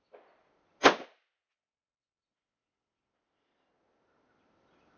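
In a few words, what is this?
rifle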